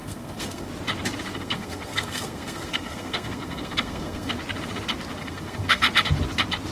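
Young Rottweiler puppies panting and scuffling as they play, with short, high sounds scattered through; a quick run of louder ones comes about five and a half seconds in.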